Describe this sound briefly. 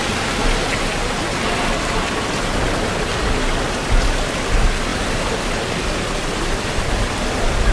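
A steady, even hiss of falling, splashing water.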